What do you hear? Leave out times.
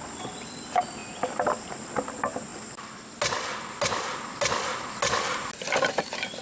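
Dry sticks cracking, snapping and knocking together as firewood is broken and piled, in a long string of sharp separate cracks.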